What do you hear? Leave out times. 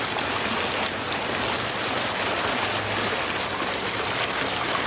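Water from a steel sculpture fountain spilling off leaf-shaped metal plates and splashing, a steady patter.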